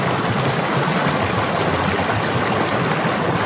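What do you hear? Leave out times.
Small rocky mountain stream rushing and splashing over stones, a steady sound of running water.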